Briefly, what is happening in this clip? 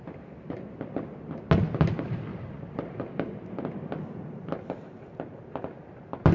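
Fireworks display.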